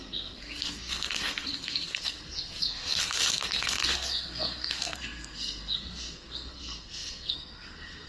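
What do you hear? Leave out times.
Small birds chirping over and over in short, falling notes.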